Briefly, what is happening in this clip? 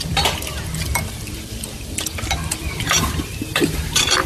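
Metal spoon clinking against ceramic bowls and plates while pork soup is scooped.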